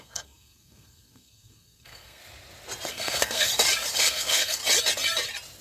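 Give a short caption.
Metal spatula clinking against a steel wok a few times.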